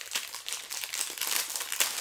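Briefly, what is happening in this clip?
Packaging of a pineapple ice lolly crinkling and crackling as it is handled and unwrapped: a dense run of irregular crackles.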